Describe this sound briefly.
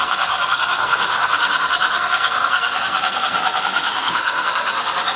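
Model railway train running on the track: a steady whirring rattle from the locomotive's motor and the wheels on the rails.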